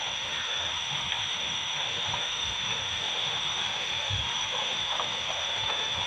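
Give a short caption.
Water of a shallow, rocky stream flowing and trickling steadily over stones. A steady high-pitched tone sounds in the background, and there are a few faint knocks as hands and net move among the stones.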